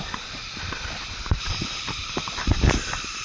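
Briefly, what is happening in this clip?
Footsteps of people walking a dirt trail over a steady high hiss.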